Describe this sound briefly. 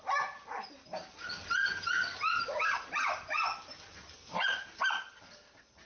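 Small dogs barking in short, high-pitched yips, several in quick runs.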